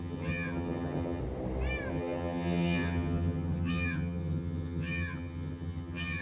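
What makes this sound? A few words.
cat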